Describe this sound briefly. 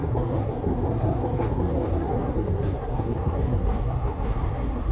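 SEPTA Wilmington/Newark Line electric regional rail train running at speed, heard from inside the passenger car as a steady rumble with scattered light clicks.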